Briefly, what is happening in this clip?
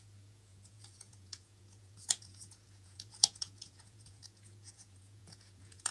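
Small plastic toy figurines clicking and tapping against each other as they are handled, in irregular faint clicks, over a steady low hum.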